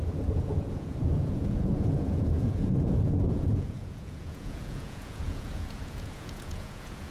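Wind buffeting the microphone in a low, gusty rumble that builds to its strongest about two and a half to three and a half seconds in and then eases, over steady rain.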